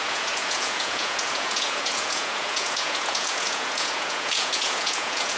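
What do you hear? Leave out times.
Steady rain hissing down onto a wet courtyard, with many individual drips ticking on top.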